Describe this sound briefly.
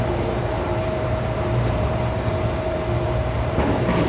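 CBTU Série 1000 electric multiple-unit train pulling into the station: its traction motors whine in falling tones as it brakes to a stop.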